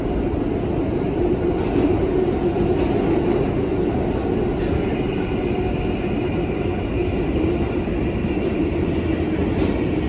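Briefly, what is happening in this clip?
NYC Subway L train heard from inside the car while running between stations.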